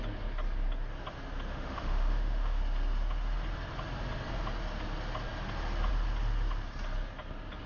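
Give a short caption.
Renault T High 520 truck's six-cylinder diesel engine running with a steady low rumble.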